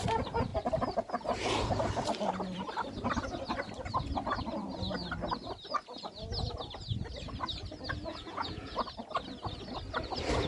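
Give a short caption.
A flock of farmyard chickens clucking, with dense high chirping throughout. There are a few short noisy bursts.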